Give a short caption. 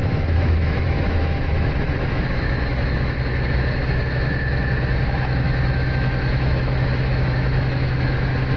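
Inside a diesel railcar under way: a steady engine drone over rolling track noise.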